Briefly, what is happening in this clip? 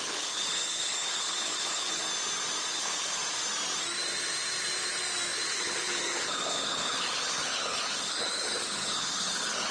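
One-handed quick-release bar clamps clicking as they are squeezed tight, with a few knocks.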